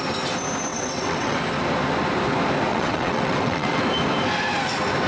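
Tongli TL61250 twin-shaft scrap metal shredder running, a loud, steady grinding din with high-pitched metallic squeals near the start and again about five seconds in, as car body metal is worked toward its hook-bladed cutters.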